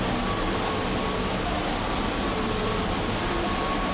Japonia, Chiba-ken, Narita-shi, 成田国際空港 Terminal - floor polishing
cleaning crew is washing and polishing the floor in the terminal. (roland r-07)
6 October 2018, ~23:00